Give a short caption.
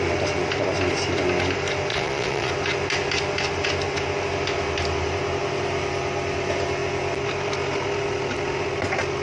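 Scattered small clicks and taps of plastic stand-fan base parts and bolts being handled and screwed together by hand, over a steady hum.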